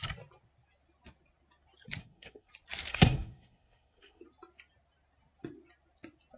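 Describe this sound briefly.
Scattered light clicks and knocks of dishes, glasses and objects being handled on a dining table.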